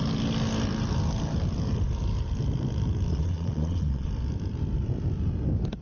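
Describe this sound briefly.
Engine and propeller of a radio-controlled Edge 540 aerobatic model plane running at power as it takes off and climbs away, mixed with heavy wind noise on the microphone.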